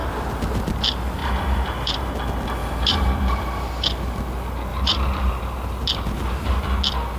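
A clock ticking evenly, one sharp high tick a second, over a low steady room hum.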